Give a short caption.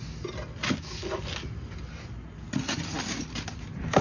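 Irregular knocks, clinks and clatter of tools and metal hardware being handled during a hands-on install, with a few busier stretches of scraping and rattling.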